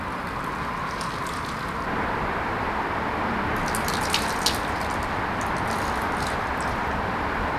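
Water poured from a plastic bottle trickling and splashing over a bunch of leafy greens as they are rinsed, with a few sharp drips and clicks, the loudest just before halfway.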